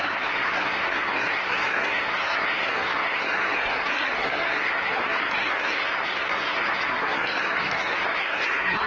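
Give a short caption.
Audience applauding.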